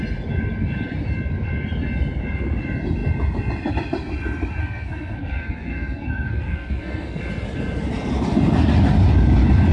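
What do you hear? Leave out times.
Train cars rolling past a grade crossing at close range.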